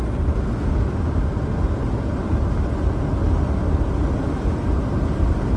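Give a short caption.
Steady road rumble of a car driving at speed.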